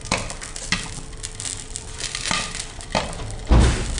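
Sparse sharp pops and crackling from popcorn kernels popping in a pan of melted butter and candy, with one heavy thump near the end.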